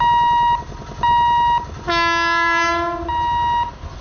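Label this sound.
train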